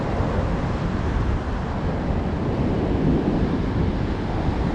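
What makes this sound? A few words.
ocean waves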